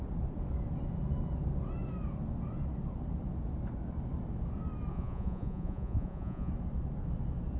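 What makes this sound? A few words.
animal calls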